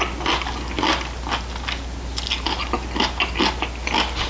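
A person chewing raw cucumber with the mouth close to the microphone: a string of uneven wet crunches, with a short pause near the middle.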